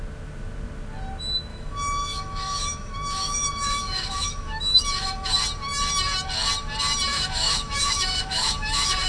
Squeaking ventilator in a window
An old plastic ventilator ist being opened and closed. You hear the blades spinning from the incoming air.
Recorded in Genoa, Italy.
blowing, fieldrecording, squeeking, field, field-recording, wind, weird, air, air-conditioning, fan, blow, ventilator, ventilation, recording, noise, conditioning, squeaking, vent